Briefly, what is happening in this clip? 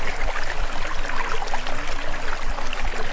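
Steady rushing noise like a running stream, used as the masking bed of a subliminal track, over a constant deep hum.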